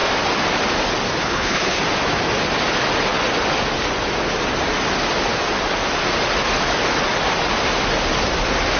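Ocean surf washing onto a sandy beach: a steady hiss of breaking waves that swells a little every few seconds.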